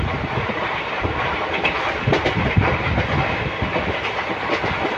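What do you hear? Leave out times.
Indian Railways express passenger train running at speed, heard at an open coach window: a steady rumble and rush of wind with rail clatter.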